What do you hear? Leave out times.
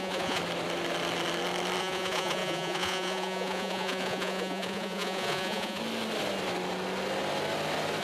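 Caterham Seven engine running hard on a race circuit under heavy wind and road noise.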